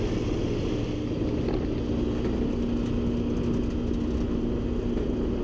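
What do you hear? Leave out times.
Tractor engine running steadily under load, driving a hay grinder as it grinds a bale.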